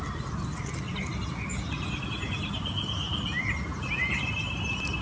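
Outdoor ambience: a steady low rumble of background noise, with a bird calling in the background from about one and a half seconds in, including two short chirps near the end.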